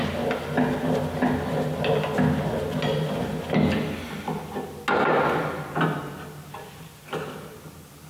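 Metal clicks and knocks as a framing square is handled and set against a bandsaw's table and blade, with one loud ringing metal clank about four and a half seconds in; the knocks thin out toward the end.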